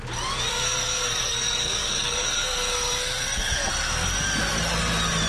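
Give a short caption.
A motor whining steadily, its pitch slowly wavering up and down, over a low steady rumble.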